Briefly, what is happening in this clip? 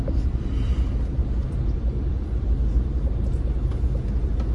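Steady low rumble of a car driving through shallow floodwater, heard from inside the cabin.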